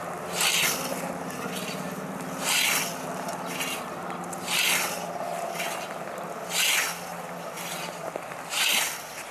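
Hand scythe blade cutting through tall grass: a swishing stroke about every two seconds, five in all.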